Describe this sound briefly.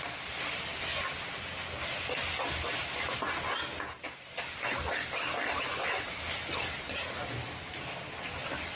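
A steel spoon scraping and stirring thick, mawa-rich lauki barfi mixture around a metal kadai in irregular strokes, with the mixture sizzling underneath as it is cooked down and dried out.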